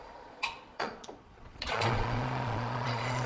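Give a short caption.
Metal lathe running while a hand file is stroked against the spinning end of a cut rod to take off the burr.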